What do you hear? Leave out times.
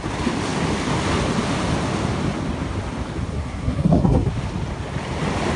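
Small sea waves breaking and washing up a sandy shore, with wind buffeting the microphone.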